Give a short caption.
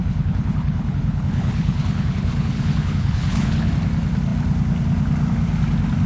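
Off-road vehicle engine running steadily under load while driving through deep floodwater in a trail dip, with water splashing and sloshing around it.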